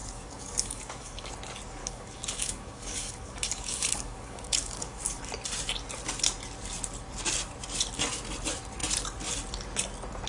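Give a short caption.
Close-miked crunching and chewing of crisp, flaky butterfly-pie (palmier) pastry crumbs, a string of small irregular crackles.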